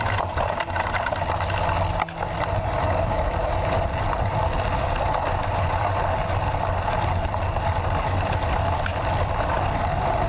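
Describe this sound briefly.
Steady noise of a bike being ridden over a rough dirt trail, recorded from the bike: wind on the microphone and the rattle of the bike over the ground, with many small knocks.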